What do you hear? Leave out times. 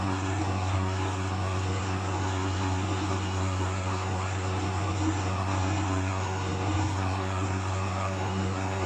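A wooden fishing boat's engine running steadily under way, a constant low drone.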